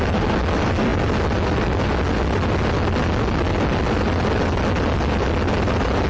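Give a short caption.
Zenith CH701 light aircraft's engine and propeller running steadily in flight: a constant low drone with air rushing past the cockpit.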